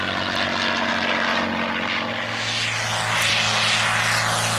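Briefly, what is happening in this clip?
Avro Lancaster's four Rolls-Royce Merlin piston engines running steadily in a low pass.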